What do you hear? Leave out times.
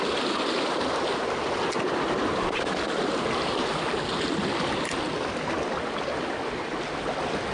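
Small sea waves washing and lapping over the rocks at the water's edge: a steady wash.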